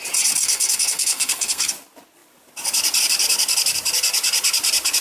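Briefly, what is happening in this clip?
Grey felt-tip marker scratching on paper in quick back-and-forth colouring strokes, stopping for a moment several times when the pen is lifted.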